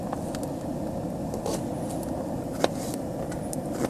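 A few separate sharp knife taps on a cutting board as green onions are cut, over a steady low rushing noise.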